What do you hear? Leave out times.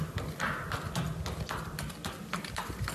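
Quarter horse walking, its hooves clip-clopping in a steady series of knocks across a footbridge deck.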